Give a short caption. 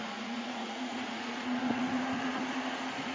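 An electric train accelerating away, its motor whine rising slowly and steadily in pitch.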